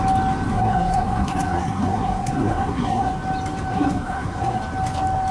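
Federal Signal 2001 outdoor warning siren sounding a steady single tone for a scheduled siren test; its strength swells and fades slowly as the rotating horn sweeps around.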